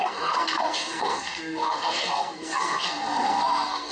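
English bulldog snuffling and breathing noisily while it play-bites and nuzzles a person's hands, with voices behind.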